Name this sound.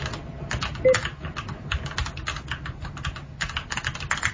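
keyboard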